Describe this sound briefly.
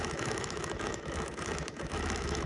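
Quilting machine stitching steadily.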